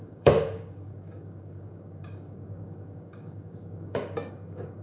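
A hard knock with a short ringing tail about half a second in, then a few lighter clinks around four seconds in: a squeeze bottle and crockery being set down and handled on a table.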